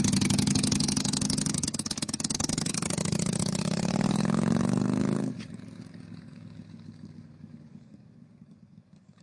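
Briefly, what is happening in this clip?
Harley-Davidson V-twin motorcycle engine running with a steady drone.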